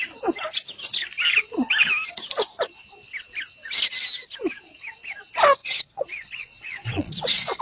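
A brood of partridge chicks cheeping: many short, high, falling chirps overlapping in a busy chatter, with a few lower downward-sliding calls among them. A brief low bump sounds near the end.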